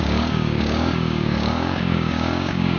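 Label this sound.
scooter engine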